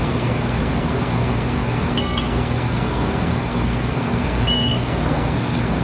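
Two short high beeps about two and a half seconds apart, over a steady low hum. They are the touch-trigger signal of a Mitutoyo Bright 916 CMM each time its Renishaw TP2 touch-trigger probe's stylus touches the reference sphere.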